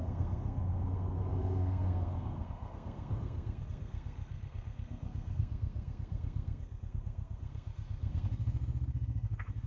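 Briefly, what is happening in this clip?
Suzuki motorcycle engine running.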